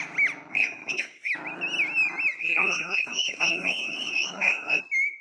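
Chihuahua growling while tugging a blanket in its teeth, with a high, wavering whine that runs on and stops near the end.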